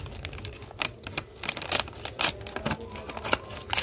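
Scissors snipping through the top of a plastic snack packet: a run of irregular, crisp clicks, several a second, with the film crinkling between cuts.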